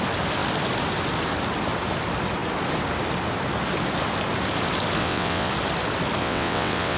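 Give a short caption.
A small, shallow stream running steadily over gravel: an even wash of water noise. A few faint clicks sit on top of it.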